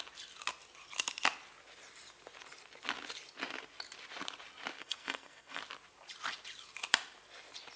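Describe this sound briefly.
Close-up mouth sounds of biting and chewing translucent jelly candy shaped like lotus-root slices.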